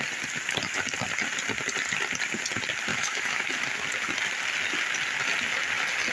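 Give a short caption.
Steady heavy rain from a hurricane's remnants, an even hiss with many individual drops ticking close by.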